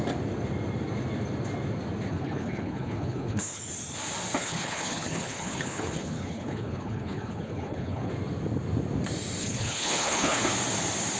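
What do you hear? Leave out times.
Belt-type concrete batching plant discharging gravel from its aggregate bins onto the conveyor belt: a steady machinery noise and pouring stone, broken by several hissing bursts.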